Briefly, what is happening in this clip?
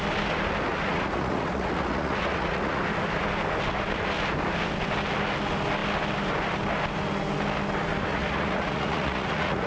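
DJI Phantom 2 quadcopter's electric motors and propellers buzzing steadily, heard from the GoPro camera carried on the drone, with wind on the microphone.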